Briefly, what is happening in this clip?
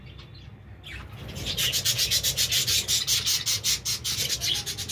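Budgies bathing in a shallow water bowl, fluttering and splashing in bursts of rapid rustling.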